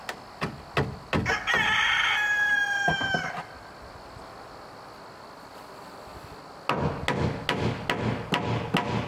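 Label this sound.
hammer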